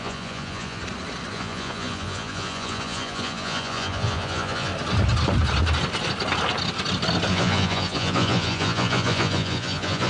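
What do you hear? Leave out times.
An old sedan's engine running as the car drives, with a steady hiss behind it.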